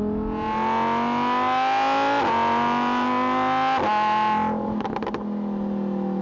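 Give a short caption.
2018 Lamborghini Huracan Performante's 5.2-litre V10 heard at the exhaust while driving.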